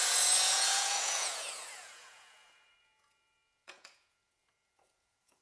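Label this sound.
mitre saw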